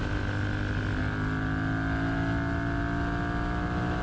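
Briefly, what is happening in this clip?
2011 Ducati Monster 696's air-cooled L-twin engine accelerating through the gears: its note climbs in several long rising sweeps, each dropping back at a gear change.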